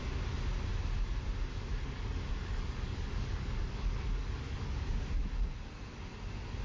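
Car driving along a paved road, heard from inside the cabin: steady tyre and engine noise with a strong low rumble.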